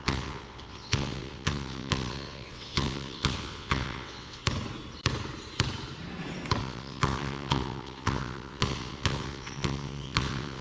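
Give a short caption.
A basketball dribbled on a concrete court.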